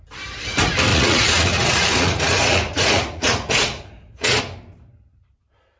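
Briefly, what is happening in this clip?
Cordless drill running under load at the top corner of a timber-framed wall mirror being fixed in place.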